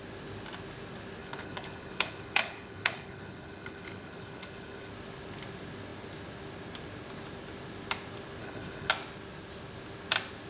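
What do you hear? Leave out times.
Scattered sharp clicks and taps, about a dozen at irregular intervals, as a laptop's plastic case is worked on with a small screwdriver, over a steady faint hum.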